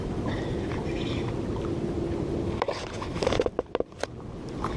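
Steady wind and sea noise on a small boat, with a quick cluster of sharp clicks and knocks about three to four seconds in.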